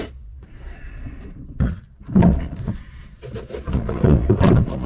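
Hard plastic blower/air-conditioning housing in a tractor cab being handled and shifted, giving scattered knocks and scrapes. There is a louder knock about two and a half seconds in and a cluster of louder knocks near the end.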